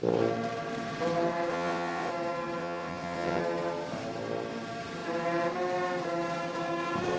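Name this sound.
brass band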